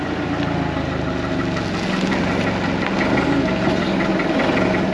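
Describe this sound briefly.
LPG forklift engine running steadily as the forklift creeps forward.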